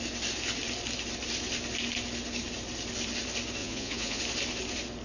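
Panko breadcrumbs poured from a canister onto raw ground beef in a bowl: a faint, soft pattering, with two light ticks about two seconds in.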